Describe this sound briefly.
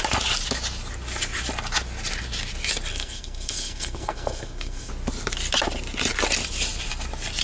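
Cardstock being handled and folded along its score lines, with a bone folder rubbing and pressing the creases flat: scattered papery rustles and sharp crackles.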